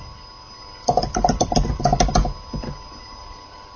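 Computer keyboard typing, faint: a quick run of keystrokes starts about a second in and lasts about a second and a half, followed by a few scattered taps.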